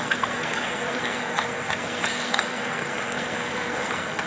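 Metal spoon stirring sugar into milk in a glass bowl: a few faint, scattered clinks and scrapes against the glass over a steady background hiss and low hum.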